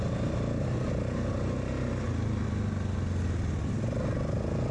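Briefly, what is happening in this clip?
ATV engine running on a dirt trail, with the engine note stepping up and dropping back several times as the throttle is worked.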